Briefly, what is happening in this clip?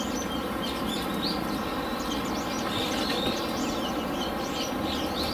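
Small birds chirping in many short, scattered calls over a steady background hum.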